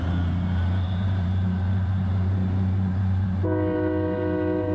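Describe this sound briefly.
The diesel engine of a 1943 GE 80-ton diesel-electric switcher running steadily while the locomotive travels.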